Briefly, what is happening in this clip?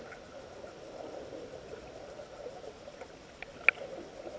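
Muffled underwater water noise heard through a GoPro's waterproof housing: a steady low hiss and churn, with a few sharp clicks scattered through.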